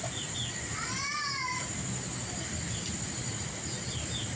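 An animal's single drawn-out call, rising then falling in pitch, about a second in. Faint short bird chirps come before and after it, over a steady high outdoor hiss.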